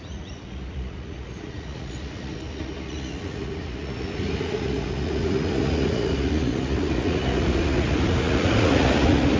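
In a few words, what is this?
train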